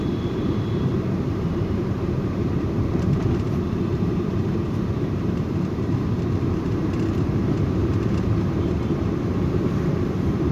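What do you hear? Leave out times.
Engine and road noise inside the cabin of a moving Maruti Suzuki Alto K10, its 1.0-litre three-cylinder petrol engine running at a steady cruise.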